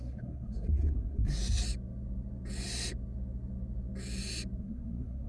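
Barn owl nestlings' food-begging calls: four long, noisy hisses, about one every second and a half. Two dull thumps come about a second in.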